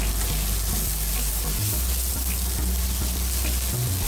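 Chopped vegetables sizzling as they are stir-fried in a metal pan, a silicone spatula scraping and tossing them, over a steady low hum.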